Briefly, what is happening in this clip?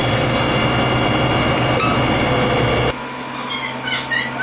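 Steady electrical hum with a few small clicks and taps as a plastic rotary chuck is fitted and adjusted on a metal tumbler by hand.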